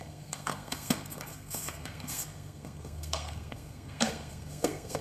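Scattered light clicks and taps from a metal spoon, a plastic seasoning jar and its cap being handled over a stainless steel pot, over a steady low hum.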